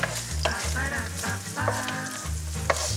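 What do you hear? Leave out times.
Fusilli and morel mushrooms sizzling in a frying pan as they are stirred, with frequent sharp clicks of the utensil against the pan.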